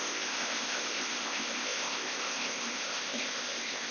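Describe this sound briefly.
Steady hiss with a faint low hum underneath, unchanging throughout and with no distinct knocks or clicks.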